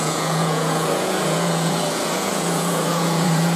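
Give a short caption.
John Deere diesel farm tractor engine running flat out under full load, pulling a weight-transfer sled, with a steady, loud note.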